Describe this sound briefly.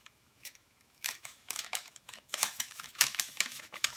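Plastic file sleeves and paper stationery crinkling and rustling as they are handled, with scattered short clicks and taps.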